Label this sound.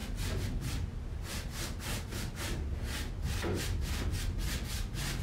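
paintbrush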